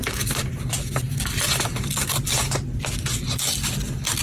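A piece of thin paper torn slowly by hand to give it a torn edge: a long, faint run of small crackles.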